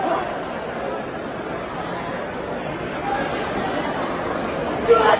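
Spectators' chatter filling a large indoor hall, a steady murmur of voices, with a brief sharp sound about five seconds in.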